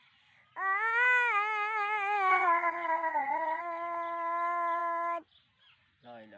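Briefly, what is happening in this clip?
A single high-pitched voice chanting Arabic recitation in long, sliding, ornamented phrases.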